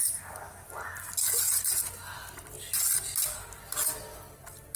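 Metal fork scraping and clinking against a ceramic plate in several short bouts as fried instant noodles are tossed with their seasoning and sauce.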